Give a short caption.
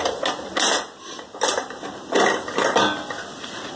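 Metal clicks and clanks from a cheap sheet-metal paper-log press as its lever handles are released and swung apart.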